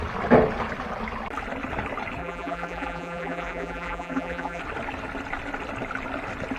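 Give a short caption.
Steady trickle of running water, with a few sharp knocks.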